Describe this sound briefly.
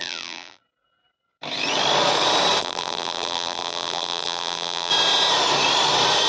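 Electric drill driving drywall (gypsum) screws through a subwoofer driver's metal frame into its wooden mounting board, fastening the speaker into the enclosure.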